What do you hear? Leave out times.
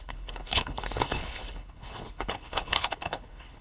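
Paper and packaging rustling and crinkling as they are handled.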